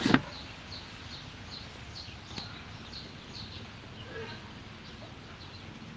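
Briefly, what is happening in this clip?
A bird chirps over and over in an outdoor background, while dough is handled on a wooden chopping board.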